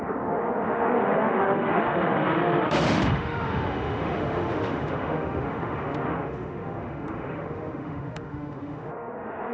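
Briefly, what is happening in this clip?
Jet aircraft noise swells.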